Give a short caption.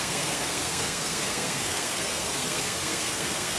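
Steady rush of a waterfall and a stream running over rocks.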